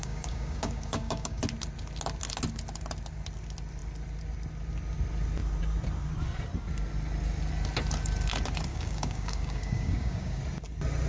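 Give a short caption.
A car tyre rolling slowly over small plastic objects (a row of plastic clothes pegs, a toy candy dispenser, plastic toy guns), cracking and snapping them, with many sharp plastic snaps and clicks over the low rumble of the car.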